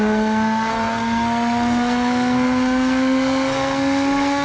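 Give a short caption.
Lotus Exige's supercharged V6 making a full-throttle run on a chassis dyno.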